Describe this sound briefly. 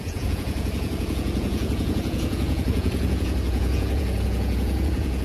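An engine idling steadily.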